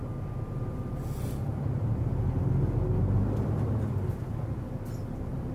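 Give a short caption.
Nissan Diesel JP city bus diesel engine, heard from inside the passenger cabin.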